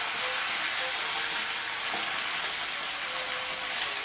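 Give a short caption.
Canned corned beef sizzling in hot oil in a wok as it is broken up and stirred with a spoon.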